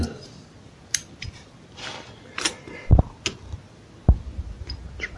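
Small metal clicks and ticks from a padlock and hand tools (pliers, tweezers) being handled on a plastic tray, with two dull knocks a little past the middle as things are set down.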